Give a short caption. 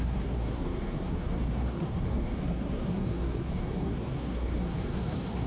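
Chicken pieces and tomato sizzling in a metal pot, with a metal spoon clicking and scraping against the pot as they are stirred.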